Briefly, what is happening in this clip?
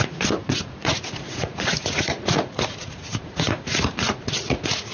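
A deck of oracle cards being shuffled by hand.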